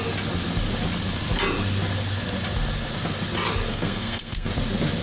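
Broccoli sizzling on a hot gas grill's grates, a steady hiss, with sharp clicks of metal tongs against the grate as the pieces are moved; the loudest is a double click about four and a half seconds in.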